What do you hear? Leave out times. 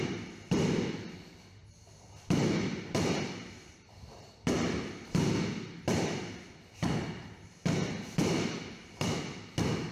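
Training sword striking a heavy punching bag.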